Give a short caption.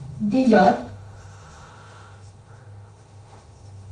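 Marker pen writing on a whiteboard, faint scratching strokes.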